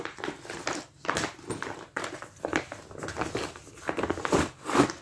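Clear plastic zippered bag rustling and crinkling in short, irregular rustles as it is handled and opened by hand.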